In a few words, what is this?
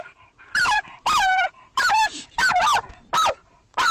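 dog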